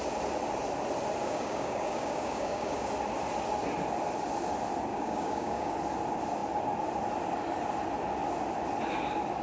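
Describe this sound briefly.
Kawasaki-built SMRT C151 metro train running at speed in a tunnel, heard from inside the passenger car.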